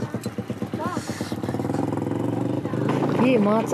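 A person talking over a steady low motor hum.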